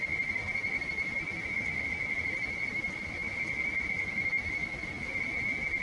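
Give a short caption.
Insects calling.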